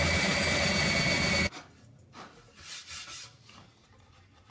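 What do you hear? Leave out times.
Cordless drill boring holes into a pine tabletop panel, running in four bursts with short pauses between.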